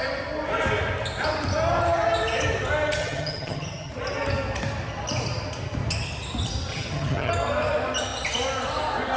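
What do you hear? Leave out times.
Basketball dribbled on a hardwood gym floor, with spectators' voices and shouts echoing in a large hall.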